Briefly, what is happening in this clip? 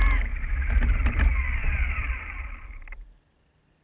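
Onboard sound of a Losi XXX-SCT short-course RC truck driving on wet, slushy pavement: the electric motor and gears whine, rising and falling with the throttle, over a low rumble of tyres and body noise, with scattered clicks and knocks from bumps.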